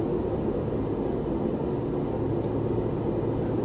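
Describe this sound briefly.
Airbus A321 passenger cabin on the ground: a steady rush of air and machinery.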